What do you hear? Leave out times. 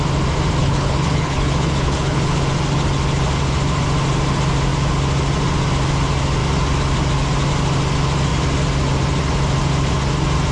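Helicopter engine and rotor running steadily.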